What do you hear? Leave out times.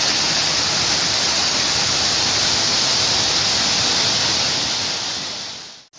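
Water pouring down the spillway and over the weir of an old stone masonry dam: a steady rushing hiss.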